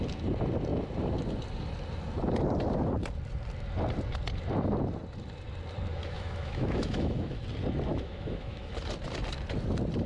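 Wind buffeting the microphone of a road cyclist riding downhill at speed: a loud, uneven rumble, with tyre noise on asphalt beneath it and a few faint clicks.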